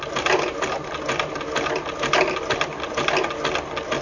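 Vintage Bernina 1230 sewing machine starting up at once and stitching a button on in place, its needle zigzagging between the button's holes with the stitch length set to zero. A steady motor hum runs under a regular clicking of stitches.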